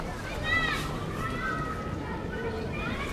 Athens, Dionysiou Areopagitou street - kids chasing hackney cab
a bunch of excited kids rushing out of a side street to chase a hackney cab. (sony d50)
6 November, ~12:00